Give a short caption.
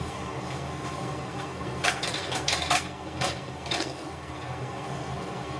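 Steady mechanical hum, as from a running room appliance.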